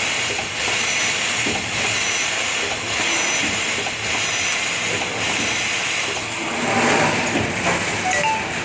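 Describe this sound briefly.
Armature commutator welding machine running.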